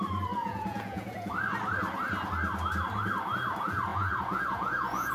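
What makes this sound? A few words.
siren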